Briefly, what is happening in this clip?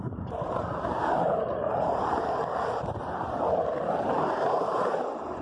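Skateboard wheels rolling on a concrete bowl.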